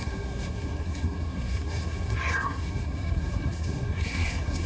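A cat meowing twice, a clear meow about halfway through and a fainter one near the end: a hungry street cat begging for food.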